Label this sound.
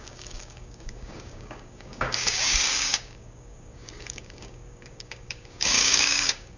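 impact driver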